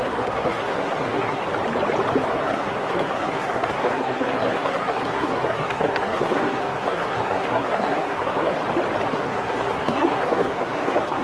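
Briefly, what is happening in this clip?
Small mountain creek flowing.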